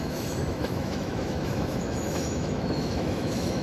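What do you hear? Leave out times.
Passenger train running: the steady rumble and rattle of its carriages and wheels on the track, with light clicks from the rail joints.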